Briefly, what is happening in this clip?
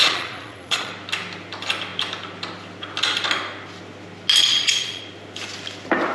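Irregular metal clanks and knocks of tools and workpieces being handled and tapped in a machine shop, some sharp and loud, over a steady low machine hum.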